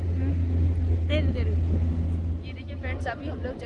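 A steady low hum running throughout, with snatches of voices speaking over it about a second in and again in the second half.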